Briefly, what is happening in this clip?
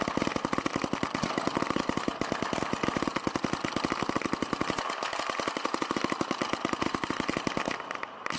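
Professional display fireworks firing at close range.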